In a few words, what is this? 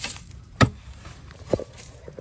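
digging tool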